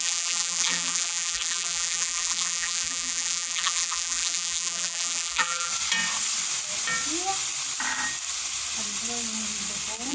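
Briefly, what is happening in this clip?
Carrot sticks and sliced red onions sizzling steadily in oil in a frying pan while being stirred with a wooden spoon.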